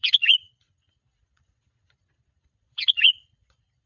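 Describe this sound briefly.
Sooty-headed bulbul calling.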